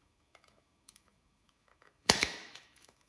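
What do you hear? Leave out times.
Clear slime being squeezed and stretched by hand, giving a handful of sharp pops and clicks.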